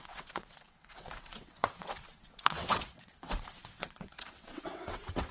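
Footsteps crunching over dry pine needles, twigs and leaf litter: an irregular run of crackling steps.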